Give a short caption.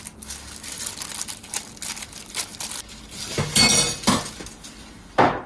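A metal spoon and kitchenware knocking and clinking against a stainless steel mixing bowl.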